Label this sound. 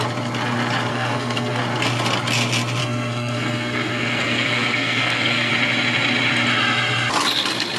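drill press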